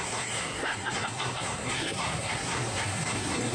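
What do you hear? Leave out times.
Small amusement-park passenger train rolling past on a wooden trestle close by, its wheels clicking steadily over the rail joints.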